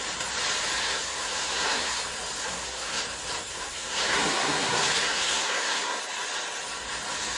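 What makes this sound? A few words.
torch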